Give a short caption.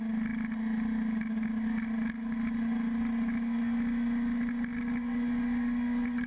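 Suzuki sport motorcycle engine running under load, heard from the rider's seat.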